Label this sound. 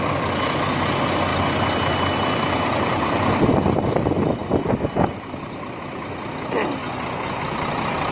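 bus engine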